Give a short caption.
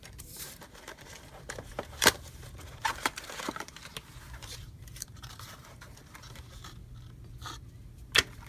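Phone packaging being handled: plastic wrap and bags rustling and crinkling, with scattered sharp clicks and taps as the earphones and charger are lifted from the cardboard box and set down.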